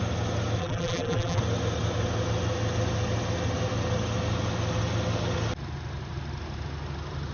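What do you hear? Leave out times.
Combine harvester's engine running loudly and steadily.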